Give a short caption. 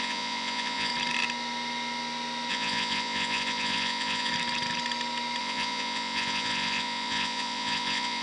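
Hitachi DK522C-10 SCSI hard drive spinning with a steady whine.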